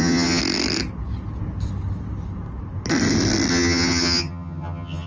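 A sleeping Scottish Fold cat snoring with its mouth open: two long, noisy snores, each about a second, about three seconds apart.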